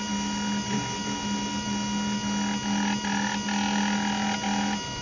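Milling machine plunging a 16 mm end mill into aluminium bar to cut a flat-bottomed pocket: a steady motor whine with a cutting noise that comes and goes, and the sound drops away near the end. The cutter is a poor one for plunging, so the feed is taken very easy.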